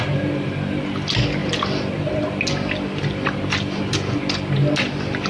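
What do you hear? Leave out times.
Metal masher pressing soft boiled tomatoes in a steel pot: faint, irregular wet squelches and light clicks.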